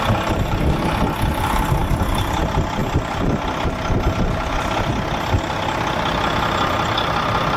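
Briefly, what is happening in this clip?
Mack MP8 inline-six diesel engine idling steadily, with the truck's air system still building pressure.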